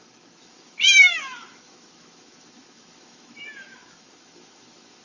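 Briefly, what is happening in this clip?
Feral stray cat stuck on a fence by its leg, meowing in distress as it is handled and pulled free.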